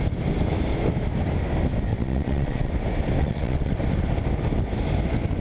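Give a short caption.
Steady wind rush on the microphone of a camera mounted on a moving motorcycle, with the motorcycle's running noise beneath it.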